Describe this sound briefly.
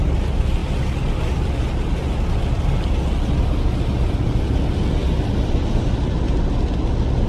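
Steady car cabin noise while driving on a wet road in heavy rain: a low engine and tyre rumble with an even hiss of rain and tyre spray.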